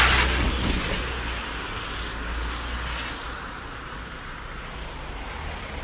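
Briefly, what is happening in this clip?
A car passing close by on the street.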